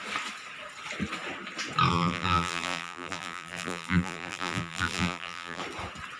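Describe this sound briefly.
Domestic pigs grunting in short, irregular grunts.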